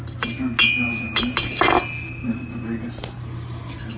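Metal intake and exhaust valves being dropped into a stock Honda GX390 aluminium cylinder head: several sharp metallic clinks in the first two seconds, the loudest near two seconds in, with a high ring that hangs on for about a second after them.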